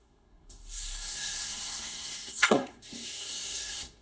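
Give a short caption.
Cozmo toy robot's small motors whirring in spells as it drives and works its lift arm during cube stacking.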